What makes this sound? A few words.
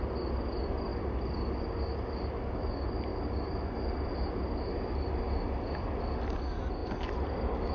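airliner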